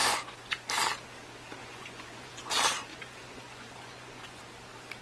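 Instant ramen noodles slurped from a bowl: three short slurps, the first two about a second apart and the third near the middle.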